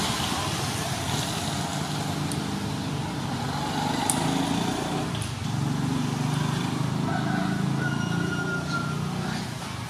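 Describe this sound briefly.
Fingers peeling the stringy fibres off pumpkin-flower stems against steady outdoor background noise.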